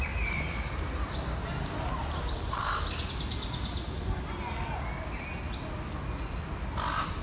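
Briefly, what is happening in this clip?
Several songbirds calling and singing: scattered short chirps and sliding notes, with a couple of quick trills, over a steady low background rumble.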